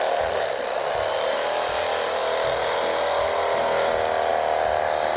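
Cuisinart CEK-30J electric knife running steadily, its reciprocating serrated blades cutting down through two stacked sandwiches of bread, ham, cheese and lettuce.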